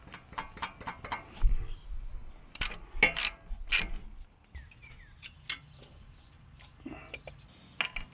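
Metal hardware of a sway bar disconnect clicking and clinking as a nut is spun onto its threaded steel pin: quick clicks at first, then a few louder knocks, then quieter.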